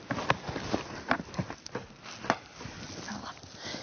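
Irregular light clicks and knocks of a car seat's LATCH lower-anchor connector and strap being handled and clipped onto the car's anchor bar, the sharpest about half a second and two and a half seconds in.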